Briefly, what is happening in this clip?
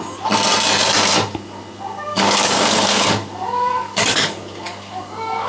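Stick (electrode) arc welding on steel.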